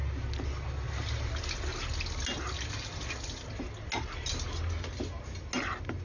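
Wooden spatula stirring a thick cream sauce in a wok, with a wet sloshing sound and a few sharp knocks of the spatula against the pan, over a steady low hum.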